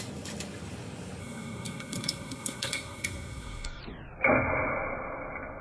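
Basswood truss bridge under test load: faint scattered ticks as glue joints and wood members begin to crack. About four and a half seconds in comes one loud, sharp crack with a fading tail as a member gives way.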